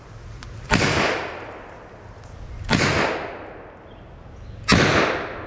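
Three revolver shots fired about two seconds apart. Each is a sharp crack followed by an echo that dies away.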